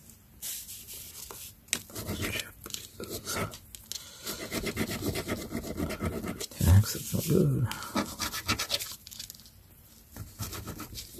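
A coin scratching the coating off a lottery scratch-off ticket in runs of quick short strokes with brief pauses. A brief low, voice-like sound about halfway through is the loudest moment.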